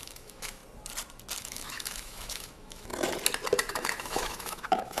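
Small plastic packets of crystal rhinestones crinkling and rustling as they are handled. From about three seconds in, a cardboard box is handled and opened, with louder scraping and knocks.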